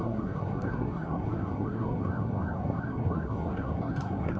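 Police patrol car siren in a fast yelp, about three rising-and-falling sweeps a second, heard from inside the speeding car over steady engine and road noise.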